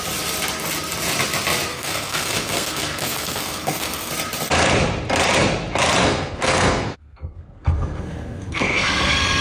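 Power drill driving lag screws into an overhead wooden truss: a steady run of the drill, then four short loud bursts about halfway through. Near the end a forklift engine is running with a steady low throb.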